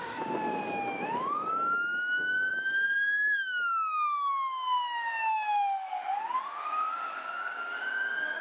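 Fire department SUV's siren on a slow wail: the pitch rises and falls twice, each rise quick at first, then slower, and each fall gradual.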